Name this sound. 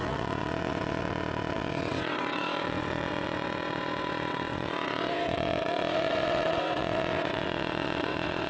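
motorcycle engine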